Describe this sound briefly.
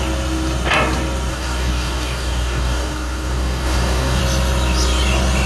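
Komatsu PC200 excavator's diesel engine running steadily while the bucket digs into earth.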